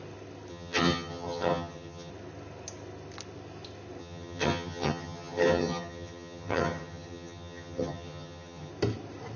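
Soup being ladled from a saucepan into a ceramic bowl: a metal ladle knocks against the pan and the bowl rim about nine times, each knock ringing briefly, over a faint steady hum.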